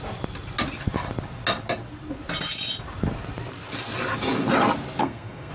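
A long metal ladle stirring thick, sticky chana dal halwa in a large aluminium pot as it is fried down with sugar and khoya. Scattered knocks and scrapes of the ladle against the pot, with a short high hiss a little past two seconds in.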